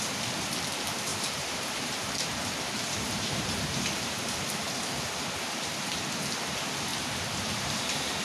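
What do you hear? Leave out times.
Steady rain falling, an even hiss with scattered sharp ticks of single drops hitting close by.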